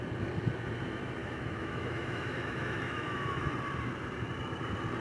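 Diesel engine of a purse-seine fishing boat running under way, a steady low drone with a broad hiss over it.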